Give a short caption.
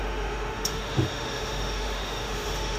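Grated-potato rösti frying in clarified butter in a nonstick pan, a steady sizzle with a few light clicks over a faint steady hum.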